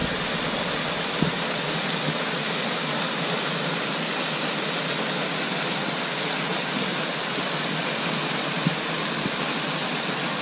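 Steady rushing of a waterfall pouring into a pool, an even hiss with no break.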